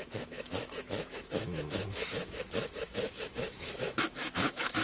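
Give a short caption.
Hand saw cutting through a dead wooden branch, with rhythmic back-and-forth strokes.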